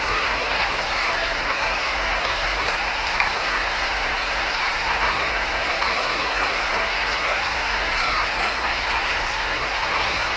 Ammerhof, Tübingen, South-Germany - Ammer near Tübingen
small river (Ammer), some birds, falling nut.
14 September 2019, 16:06